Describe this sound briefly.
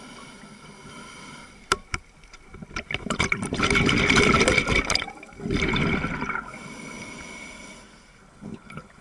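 Scuba diver's regulator breathing heard underwater.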